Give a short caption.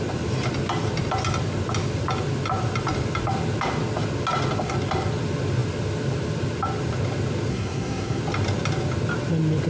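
Wooden spoon stirring and scraping a spice mixture as it dry-roasts toward brown in a frying pan, over a steady hiss.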